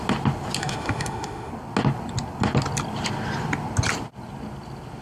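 Computer keyboard keystrokes: a quick run of key presses just after the start, then single strokes and short runs spaced out over the next few seconds, as an address is typed into a browser.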